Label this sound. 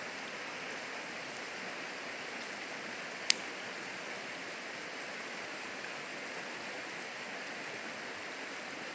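creek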